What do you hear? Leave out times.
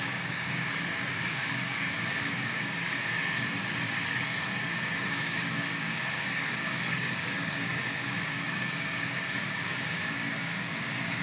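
Turboprop airliner's engines running with the propellers turning fast. It is a steady, unchanging drone with a high, constant whine over it.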